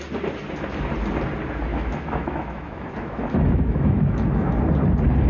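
Rain falling steadily during a thunderstorm, with thunder rumbling; a deep, louder roll of thunder builds about three and a half seconds in and keeps going.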